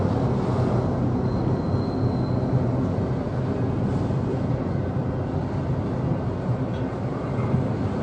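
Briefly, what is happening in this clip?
Double-stack intermodal freight train's well cars rolling past: a steady rumble of steel wheels on rail, with a few scattered clanks.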